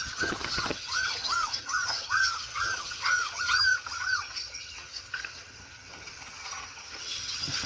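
Puppy whimpering in a rapid string of short, high whines, about two or three a second, that stops about four seconds in.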